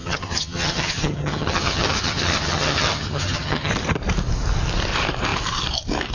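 Loud crinkling of a chip bag and crunching and chewing of chips, a dense run of crackles and snaps.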